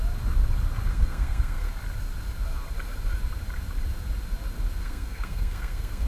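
Kayak paddle dipping and water lapping around a sit-on-top kayak, with small splashes and a steady low wind rumble on the camera microphone.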